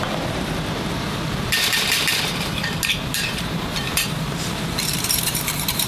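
Metal utensils clinking against small stainless-steel saucepans: scattered taps of a spoon, then, about four and a half seconds in, a wire whisk beating béarnaise sauce with rapid clicks against the side of the pan, all over a steady low hum.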